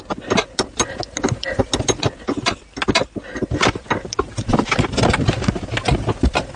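Irregular small clicks and light metallic taps as a threaded handbrake cable adjuster on a Volvo XC90 is turned by hand, screwed in until the groove for its clip shows.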